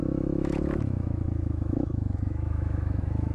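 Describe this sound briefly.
Dirt bike engine running as it is ridden along a trail, its revs rising and falling.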